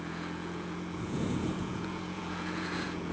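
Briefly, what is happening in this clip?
Honda Dio scooter engine running steadily under way, heard from the rider's helmet camera.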